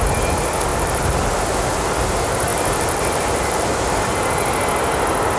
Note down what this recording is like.
Distant sounds heard from the edge of this vast hole in the ground. It's desolate sight on a warm summer day.